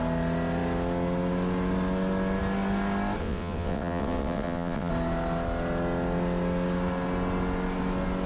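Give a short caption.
Race car engine heard from inside the cockpit under hard acceleration, its pitch climbing steadily through the gears.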